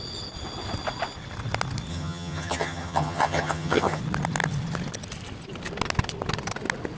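Hand chisel cutting into wood, giving a run of sharp, irregular clicks and taps as chips are pried and split off.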